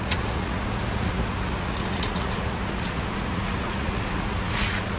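Boat engine running steadily with a constant low hum.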